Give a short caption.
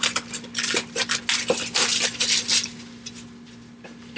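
A cardboard trading-card box being handled and opened by hand.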